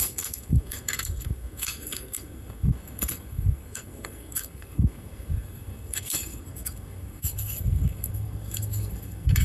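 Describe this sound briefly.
Light, irregular metallic clicks and ticks of pliers on small steel parts, fitting the washers and cotter pin on a Ford flathead distributor's breaker plate.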